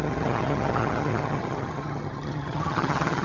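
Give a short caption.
Motorcycle engine running steadily at road speed, a low pulsing rumble with road and air noise.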